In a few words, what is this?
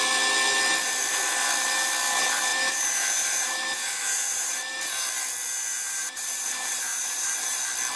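wood lathe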